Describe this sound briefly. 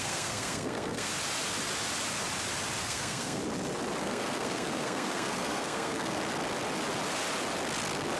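Loud, steady rush of freefall wind over a camera microphone during a skydive, with brief dips in the hiss a few times.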